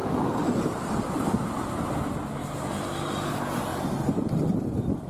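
Road traffic with wind buffeting the microphone, and the steady engine drone of an approaching bus in the middle.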